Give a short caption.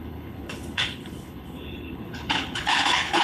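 Stainless steel plates and dishes clattering and clinking as a plate is pulled out of a dish rack.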